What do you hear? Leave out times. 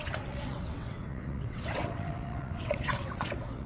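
Hands groping and splashing in shallow, muddy pond water while hand-fishing for small fish. There are short irregular splashes and drips.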